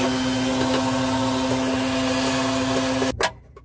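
Shop vac running steadily, vacuuming debris out of a boat's shower sump, then cutting off suddenly a little over three seconds in.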